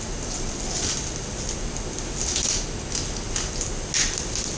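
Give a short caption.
Scattered soft clicks, taps and scrapes of a boning knife working along a whole fish's bones and against a plastic cutting board as the flesh is separated.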